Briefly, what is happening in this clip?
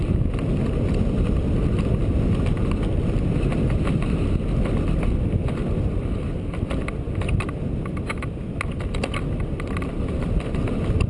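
Downhill mountain bike descending fast.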